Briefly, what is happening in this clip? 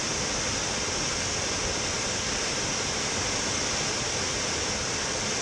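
Steady rush of airflow and engine noise picked up by a camera riding on the MAGMA drone in flight, with a strong high hiss.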